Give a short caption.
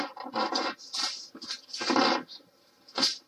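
Small plastic zip bags of diamond painting drills being picked up, shuffled and set down: irregular crinkling and rustling in short bursts with brief pauses.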